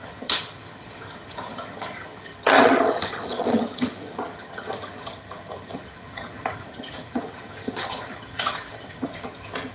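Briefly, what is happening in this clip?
Scattered light clicks and taps, with a few louder knocks, from dog treats dropped into a plastic pet carrier and the small dog moving about inside it.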